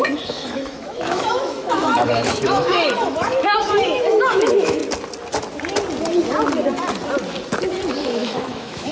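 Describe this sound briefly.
Indistinct chatter of several people's overlapping voices, with a few light knocks mixed in.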